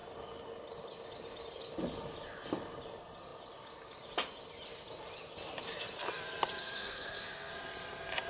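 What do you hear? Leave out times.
Outdoor ambience of birds and insects.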